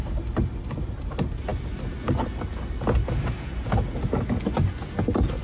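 Plastic interior trim panel on a Ford F-150 dash being worked into place and snapped down into its clips: a run of light plastic clicks and knocks, with two louder snaps near the end.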